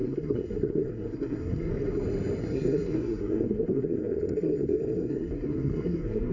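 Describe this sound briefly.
Steady, dense low rumble of underwater ambient noise picked up by a camera in an underwater housing.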